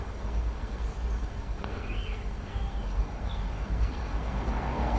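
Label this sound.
tool handling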